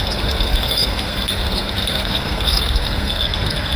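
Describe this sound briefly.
Insect, cricket-like, singing a steady high-pitched trill with small chirps on top.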